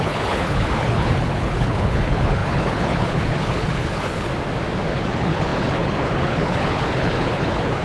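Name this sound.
ocean waves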